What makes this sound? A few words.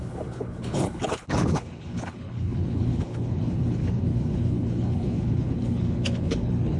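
oil pan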